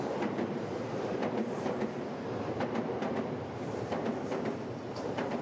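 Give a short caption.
Kintetsu 6620 series electric train running along the track, a steady rumble with wheels clattering over rail joints.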